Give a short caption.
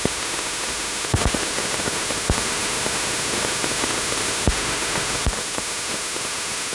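Hiss of an old film soundtrack running over blank leader, with a handful of scattered clicks and pops.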